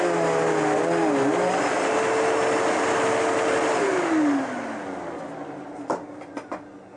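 Hoover Elite Rewind upright vacuum cleaner running on carpet, its motor whine wavering in pitch, then switched off about halfway through, the whine gliding down as the motor spins down. A few sharp clicks follow near the end.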